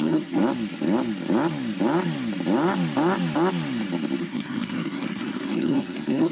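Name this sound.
motorcycle exhaust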